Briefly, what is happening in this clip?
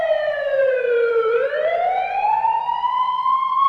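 Emergency vehicle siren in a slow wail.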